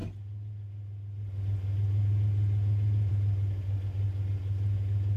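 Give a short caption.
Truck engine idling steadily, heard from inside the cab.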